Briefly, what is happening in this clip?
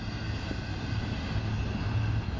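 Empty intermodal well cars of a BNSF freight train rolling past: a steady rumble of steel wheels on rail with repeated clicks and clunks.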